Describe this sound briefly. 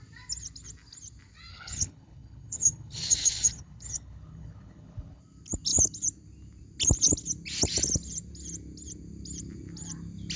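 Female blue-crowned hanging parrots calling.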